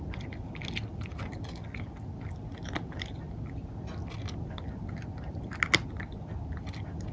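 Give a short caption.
Cat eating from a wooden dish: faint, irregular chewing and mouth clicks.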